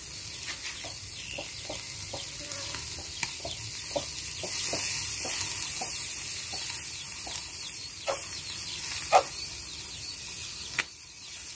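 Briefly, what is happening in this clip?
Armored catfish sizzling on a grill as chili sa tế sauce is brushed on, with scattered clicks and taps from the basting.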